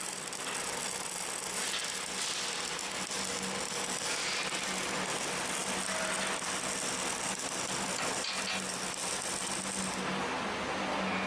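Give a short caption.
Hand ratchet wrench clicking as bolts are run in on a steel beam splice plate.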